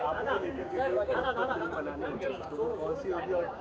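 Speech: people talking, with overlapping chatter.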